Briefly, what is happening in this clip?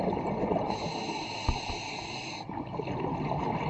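Scuba diver breathing through a regulator, heard underwater: about five breath cycles, each a hissing, tone-banded draw of air through the regulator and a bubbling rumble of exhaled air.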